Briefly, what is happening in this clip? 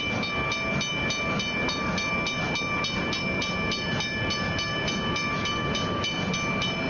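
Level-crossing warning bell ringing steadily with fast, even strokes as heritage passenger carriages roll through the crossing, their wheels rumbling on the rails.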